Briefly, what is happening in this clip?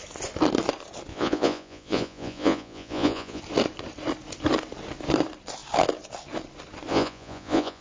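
Crushed ice being bitten and chewed close up.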